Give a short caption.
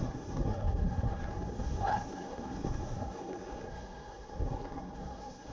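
Wind buffeting an action camera's microphone, with the low rumble of a mountain bike rolling along the trail.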